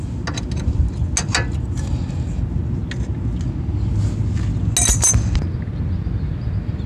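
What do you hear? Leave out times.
Adjustable wrench clinking against the upper ball joint nut and steel suspension parts as it is worked to loosen the nut.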